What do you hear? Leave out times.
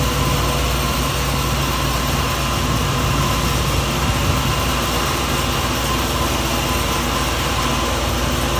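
Sawmill machinery running steadily: a loud, even mechanical drone with a few fixed steady tones and no breaks or changes in level.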